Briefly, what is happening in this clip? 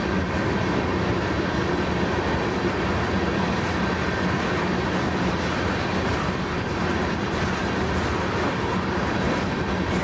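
Railroad tank cars of a crude oil train rolling past close by: a steady, loud rumble of steel wheels on rail with rhythmic clicking over the rail joints.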